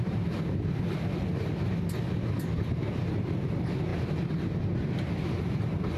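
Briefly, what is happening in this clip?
Passenger train running at speed, heard from inside the coach at an open barred window: a steady, loud rumble of wheels on the rails, with faint clicks now and then.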